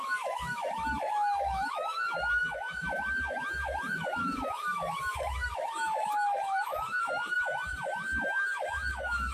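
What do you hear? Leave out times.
Emergency responder vehicle's siren wailing.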